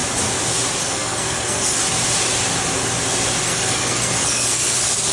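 Hardinge Quest 851 CNC lathe running a warm-up cycle: a steady machine hum under the hiss of coolant spraying inside the enclosure. The hiss grows louder about four and a half seconds in.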